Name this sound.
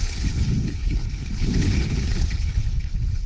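skis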